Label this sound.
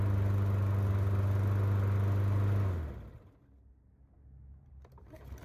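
lawn mower engine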